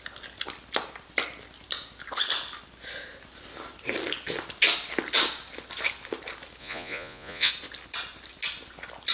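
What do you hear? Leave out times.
Close-up eating sounds of sauce-covered corn on the cob: biting kernels off the cob and chewing, a string of short, sharp crunches and wet mouth clicks at an uneven pace.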